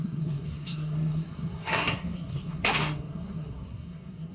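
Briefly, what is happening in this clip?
Handling noise from a CRT TV circuit board being settled on a paper sheet on a workbench.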